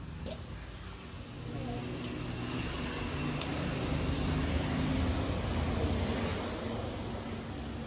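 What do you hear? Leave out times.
A motor vehicle passing by.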